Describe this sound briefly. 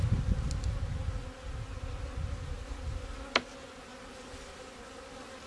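Honeybees buzzing around a hive: a steady hum.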